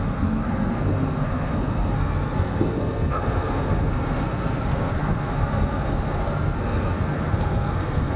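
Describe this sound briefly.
Toronto subway train running through a tunnel, heard from inside the front car: a steady rumble of wheels on rail with a faint motor hum.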